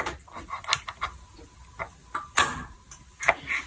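Spring-loaded automatic centre punch pressed against the side of a wooden workbench, firing once with a hard click about two and a half seconds in. Its release leaves a dimple. A few faint ticks of handling come before it.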